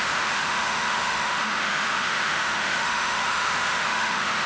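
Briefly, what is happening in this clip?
Honda Foreman 450 ES quad's single-cylinder four-stroke engine running at a steady speed while towing sleds through snow, heard close up. Its pitch holds almost level, with a constant rushing noise over it.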